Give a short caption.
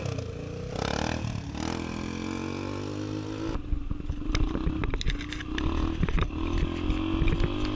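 Dirt bike engine running and revving, its pitch rising and falling as the rider accelerates and changes gear.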